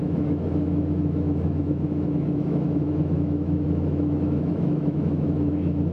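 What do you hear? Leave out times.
Cabin noise of an Embraer EMB 120 Brasilia twin turboprop on approach, heard from a seat beside the wing: a loud, steady propeller and engine drone.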